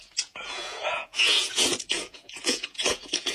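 Cooked goat-head meat being torn apart by hand, two longer wet ripping stretches about a second and one and a half seconds in. Around them come close-miked mouth sounds of chewing and lip-smacking as short clicks.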